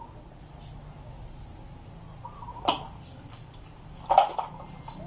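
Knocks and clatter of metal motorcycle parts being handled while the fuel tank is fitted: one sharp knock about three seconds in, a few light clicks, then a louder clatter near the end, over a steady low hum.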